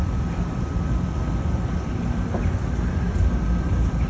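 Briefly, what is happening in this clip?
Steady low rumble of outdoor background noise, with a faint steady whine above it.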